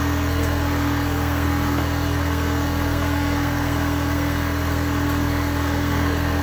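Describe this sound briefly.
A motor running steadily, with an even hum and hiss that does not change in pitch or loudness.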